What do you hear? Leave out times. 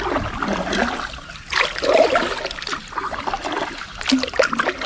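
Kayak paddle strokes in slow river water.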